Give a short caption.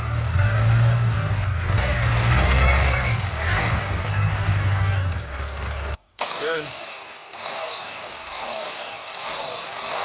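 Ford F-350's 7.3 Powerstroke V8 diesel engine idling with a steady low hum.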